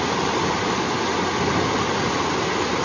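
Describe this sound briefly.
Big Spring's outflow rushing and churning as whitewater over rocks.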